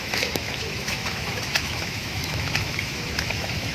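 Rain falling and dripping onto wet paving: a steady hiss with scattered small drip ticks, and a single thump at the very end.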